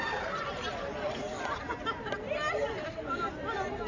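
Group chatter: several young women footballers talking and calling out over one another.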